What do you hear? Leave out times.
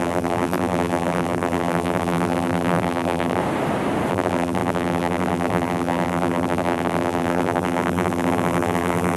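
Steady ocean surf washing on the beach, mixed with wind noise on the microphone.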